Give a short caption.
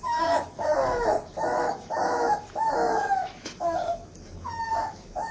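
Dogs whimpering.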